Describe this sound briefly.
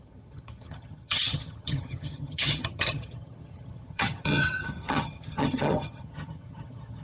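A plastic soda bottle of Diet Mountain Dew being handled on a wooden desk, with several short rustling and clicking bursts as its cap is twisted off, the carbonation hissing out.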